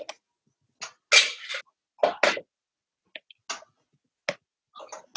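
A dozen or so irregular sharp clicks and knocks, the loudest a double knock about two seconds in, heard through a video call's audio.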